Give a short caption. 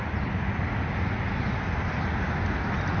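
Road traffic: the steady rumble of trucks and a minibus driving past.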